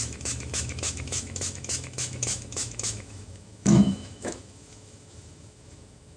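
A soft baby hairbrush brushed quickly over a reborn doll's hair: a run of short scratchy strokes, about five a second. The strokes stop, and a little later a loud knock sounds, followed by a lighter one.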